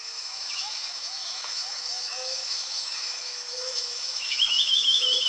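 Outdoor nature ambience fading in: a steady high insect chorus with birds calling, and a brighter warbling bird call about three-quarters of the way through.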